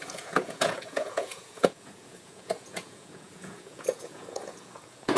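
Light clicks and knocks of electrical plugs and cords being pulled out of a wall outlet and power strip by hand, with one sharper click about one and a half seconds in, then quieter handling.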